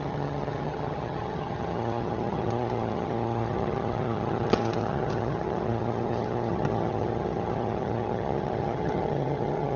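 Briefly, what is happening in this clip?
A steady mechanical hum holding several unchanging tones, with a few sharp clicks.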